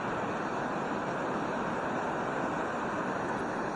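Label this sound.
weir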